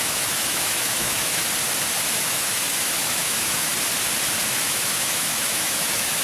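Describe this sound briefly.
Whitewater rushing over a stepped weir, a steady, unbroken hiss of falling and churning water.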